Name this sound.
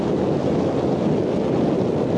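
ocean waves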